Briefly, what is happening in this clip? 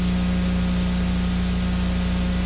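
Steady hiss with a constant low electrical hum and no other sound: the noise floor of a transfer of silent home-movie film.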